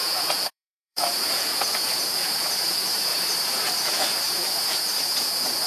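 Steady high-pitched drone of insects, with faint scattered ticks and rustles. The sound cuts out completely for about half a second about half a second in.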